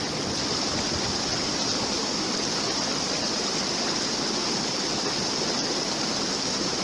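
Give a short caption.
A waterfall pouring into a pool below, a steady, unbroken rush of falling water.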